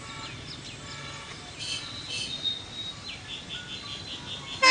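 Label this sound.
diesel locomotive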